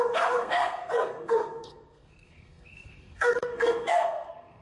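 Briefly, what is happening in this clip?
Dog barking in quick volleys of several barks each, about seven volleys with short pauses between them.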